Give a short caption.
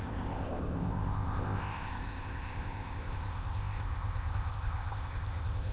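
Riding a Honda CTX700N motorcycle on the road: a steady low wind rumble and engine hum, with other vehicles swelling past several times.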